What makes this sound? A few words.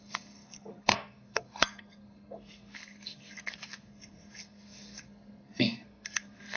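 foil wrapper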